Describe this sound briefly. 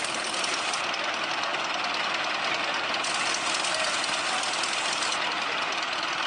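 Several vintage farm tractors idling together, a steady mixed engine rumble with no single engine standing out.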